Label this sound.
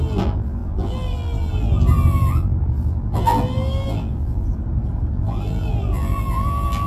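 hydraulic pump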